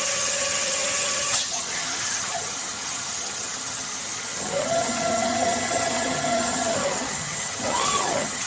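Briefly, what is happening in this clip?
CNC stone router's spindle and diamond profiling wheel grinding a countertop edge on a light pass, a steady whine with several tones and a low hum.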